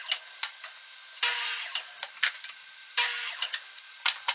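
Compound miter saw cutting a wooden board, three short cuts about two seconds apart. Each cut is a brief burst of blade-through-wood noise, followed by a few sharp clicks and knocks of the wood being handled on the saw table.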